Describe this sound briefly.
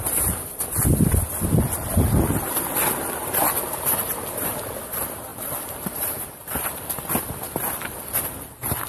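Footsteps of a hiker walking along a snowy woodland path, picked up by a body-worn action camera as low, irregular thumps and rustles.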